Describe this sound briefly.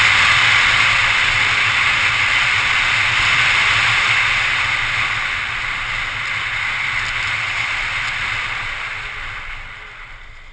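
Wind rushing over a GoPro HD camera carried on a mountain bike during a fast descent on a paved road.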